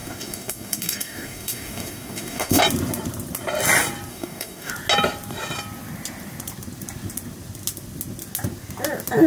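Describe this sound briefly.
Scattered clinks and scrapes of steel dinner plates and a metal ladle against a wok during a meal.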